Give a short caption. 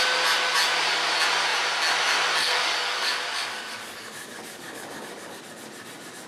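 Angle grinder fitted with a plastic paint-removal fleece disc, running with a steady motor whine and scrubbing paint off a motorcycle fork leg in rhythmic strokes.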